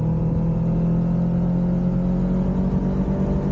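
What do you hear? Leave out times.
Kawasaki Ninja 400's parallel-twin engine running under way at a steady cruise.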